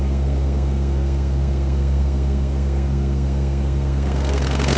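Steady low engine drone, the kind of an aircraft engine, with a rising whoosh that swells near the end.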